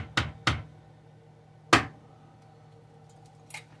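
Egg shell knocked against the edge of a plastic container to crack it: four quick sharp taps, then one louder knock about two seconds in, and a faint tap near the end.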